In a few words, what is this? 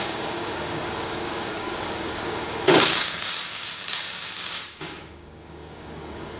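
MIG welder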